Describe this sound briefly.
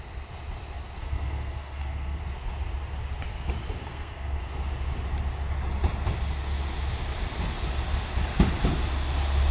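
Diesel local train approaching the station, its rumble growing steadily louder as it nears.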